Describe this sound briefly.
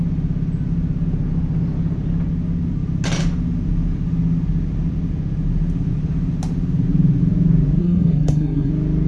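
Steady low machine hum, with a few sharp clicks.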